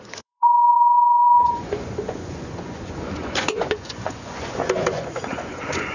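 A single loud, steady beep tone about a second long, edited in over a cut to dead silence about half a second in. After it, quiet room noise with a few scattered clicks and rustles.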